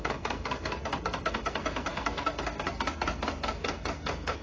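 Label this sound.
hydraulic breaker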